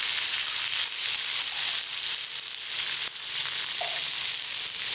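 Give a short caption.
Sliced red onions frying in hot oil in a pan, a steady sizzling hiss with many small pops.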